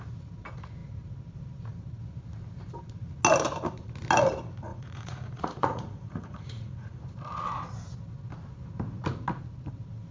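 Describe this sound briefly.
Plastic toys and clear plastic cups being gathered up and set down on a table: scattered knocks and clatters.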